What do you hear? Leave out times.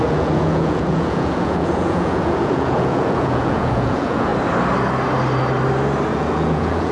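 Busy street traffic with double-deck trams and double-deck buses passing.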